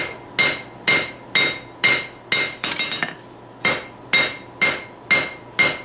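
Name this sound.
hammer on anvil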